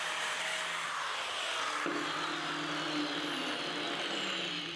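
Angle grinder with a flap disc running against the edges of plasma-cut steel, a steady grinding noise, taking off leftover slag and softening the edges. The tone shifts about one and a half seconds in, and the grinder stops just before the end.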